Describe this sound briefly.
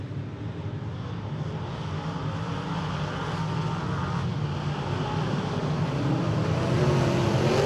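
A pack of dirt-track stock cars racing on the oval, engines running hard.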